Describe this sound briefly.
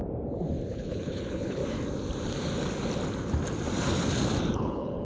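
Sea water rushing and splashing around a surfboard, with wind buffeting the microphone, heard as a steady rumble.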